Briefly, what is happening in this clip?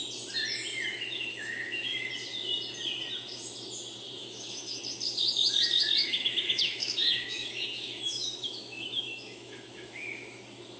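Woodland birdsong: several small birds singing and chirping.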